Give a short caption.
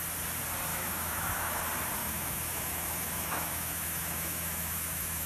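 Oasis Typhoon touchless car wash spraying a car with high-pressure water: a steady hiss of spray over a steady low hum.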